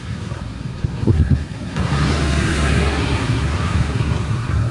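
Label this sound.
vehicle engine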